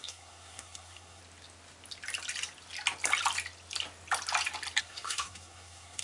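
Water splashing and dripping in a plastic bucket as hands dip and rub a young rabbit in it: a run of irregular splashes begins about one and a half seconds in.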